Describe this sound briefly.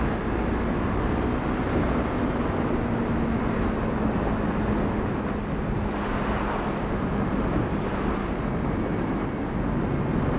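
Yamaha MT-03 motorcycle cruising at about 40 mph, its engine running steadily under a constant rush of wind and road noise on the camera microphone.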